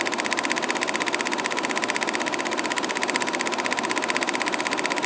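A steady, rapidly pulsing machine-like buzz with a constant hum beneath it, starting abruptly after a brief silence and cutting off abruptly just before the end.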